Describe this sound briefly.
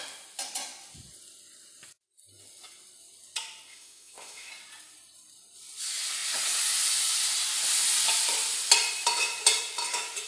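Metal spatula scraping and tapping against an aluminium kadai as sliced onions and spices fry in oil, with a light sizzle.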